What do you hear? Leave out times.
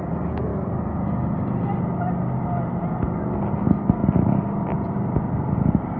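Steady motor hum over outdoor background noise.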